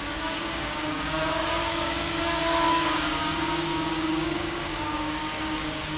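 Micro quadcopter's four HobbyKing AP-03 7000 kV brushless motors spinning 3x2 propellers in flight: a faint buzzing whine whose pitch wavers up and down as the throttle is worked. The craft is heavy for its size and needs about 60–65% throttle to hover.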